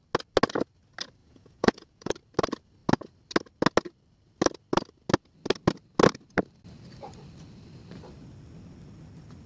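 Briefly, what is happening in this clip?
Hammer driving a nail through a flattened tin drink can on a stone slab, punching holes to turn the sheet into a grater.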